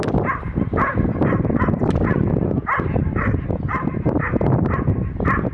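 A dog barking repeatedly, about two barks a second, as it lunges on its leash at a bite pillow in bite-work training. Wind rumbles on the microphone underneath.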